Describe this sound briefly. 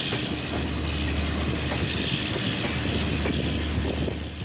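Passenger train running along the track, heard from on board a coach: a steady rumble and low hum with wheels clattering over the rails.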